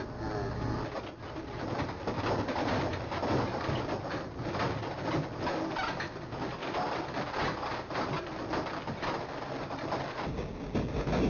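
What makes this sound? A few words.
wood crushing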